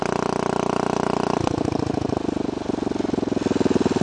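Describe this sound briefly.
Small engine of an old garden tractor running through a short open exhaust stack, a loud, fast, even chugging.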